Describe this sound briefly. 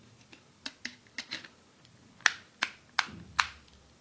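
Plastic back cover of a Doogee DG800 smartphone being pressed onto the phone, its clips snapping into place: a run of small clicks.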